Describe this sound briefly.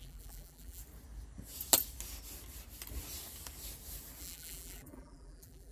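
Oiled hands rubbing, pressing and spreading parotta dough on a flat work slab.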